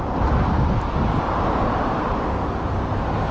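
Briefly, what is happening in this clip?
Road traffic on wet city streets: cars passing with a steady hiss and rumble of tyres and engines.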